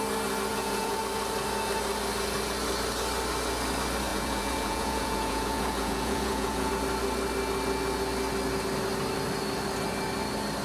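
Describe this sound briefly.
Hydraulically driven unloading auger of a Hensley Super Auger bulk feed trailer running steadily under load as it unloads feed, a constant mechanical hum with a steady whine in it.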